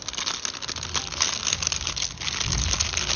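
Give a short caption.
Loose Lego bricks clattering as they are poured from a crinkling plastic bag into a plastic storage box and stirred by hand, in several irregular bursts.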